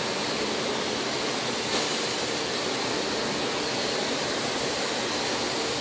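Steady rushing hiss of moving air in a paint spray booth, even and unbroken, with most of its energy in the upper range.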